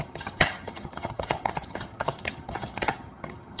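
A deck of tarot cards being shuffled and handled by hand: an irregular run of small, sharp clicks and taps.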